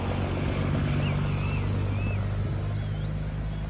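Heavy semi-truck diesel engines running as a convoy of tractor-trailers drives past, a loud, steady low rumble.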